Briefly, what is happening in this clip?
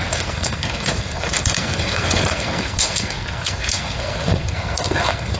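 Footsteps pushing through dry brush: twigs and dead sticks snapping and leaves crackling underfoot, in irregular sharp cracks.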